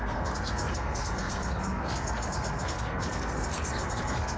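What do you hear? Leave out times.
Small songbirds chirping and twittering in the trees.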